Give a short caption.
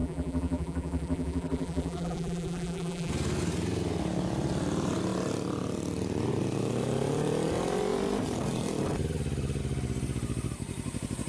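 Motorcycle engine running while being ridden, with wind rushing past.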